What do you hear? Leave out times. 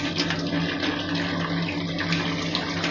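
Tap water running steadily into a plastic colander of cut tomatoes in a sink while hands rub and turn the pieces, with a few light knocks and a steady low hum underneath.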